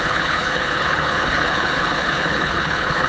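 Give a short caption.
Go-kart engine running at speed, heard from a camera mounted on the kart, under a steady rushing noise.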